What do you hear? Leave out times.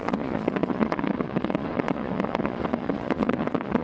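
Fireworks display.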